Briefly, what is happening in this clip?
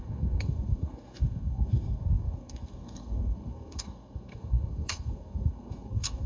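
Toy front-loader garbage truck worked by hand: its front lift arms and forks click and clatter as they raise and tip a toy dumpster, with scattered sharp clicks over dull handling thumps.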